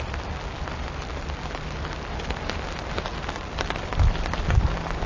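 Steady rain falling on a tarp shelter, with many small drop ticks. Two dull knocks near the end as the camera is handled.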